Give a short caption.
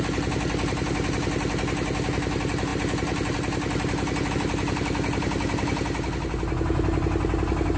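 A boat's engine runs steadily under way with a low rumble and a steady hum, along with a hiss of water and air.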